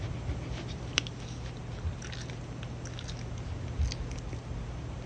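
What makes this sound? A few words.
dog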